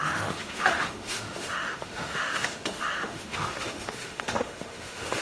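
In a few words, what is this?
animal call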